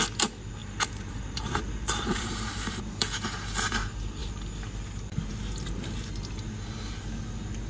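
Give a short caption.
Noodles being slurped and chewed close to a clip-on microphone: irregular wet mouth clicks and smacks.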